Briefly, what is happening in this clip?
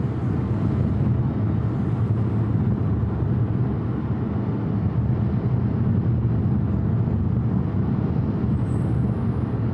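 Steady low rumble of a moving car's tyres and engine, heard from inside the cabin.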